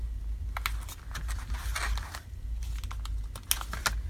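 Paper handling at a desk: scattered light taps and clicks from fingers pressing a cardstock alphabet sticker onto a journal page, with a brief rustle about halfway through as the paper is handled and the next letter is peeled from its sticker sheet.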